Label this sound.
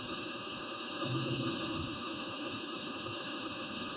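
lathe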